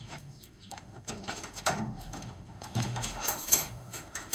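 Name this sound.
goat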